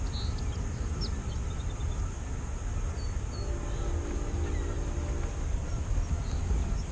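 Outdoor salt-marsh ambience: wind buffeting the microphone with an uneven low rumble, faint scattered bird chirps, and a steady high hiss. A faint hum joins in about halfway through.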